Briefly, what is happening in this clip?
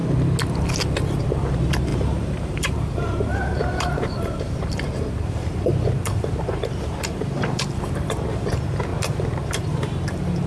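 Crunching and chewing of fish-sauce-fried chicken tails: many sharp, irregular crackles and clicks over a steady low hum.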